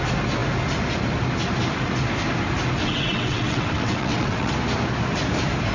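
Dakiou PY-950 roll-fed die cutting and creasing machine running, a steady mechanical din with a low hum and frequent sharp clicks as it feeds paperboard from the roll and cuts.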